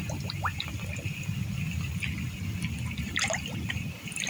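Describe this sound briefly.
Koi and goldfish feeding at a pond's surface, sucking in floating food pellets with irregular wet pops and smacks.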